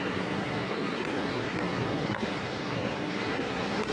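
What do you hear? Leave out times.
Campfire crackling.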